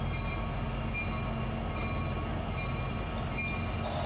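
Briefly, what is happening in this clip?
Union Pacific diesel locomotive hauling a passenger trainset slowly past.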